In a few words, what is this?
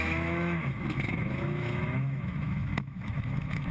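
jet ski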